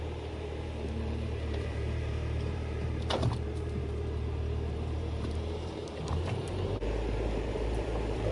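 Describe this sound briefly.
Bobcat T590 compact track loader's diesel engine running steadily, its note shifting a few times as the machine drives and works the bucket. Several sharp knocks and clunks come from the steel bucket handling a log.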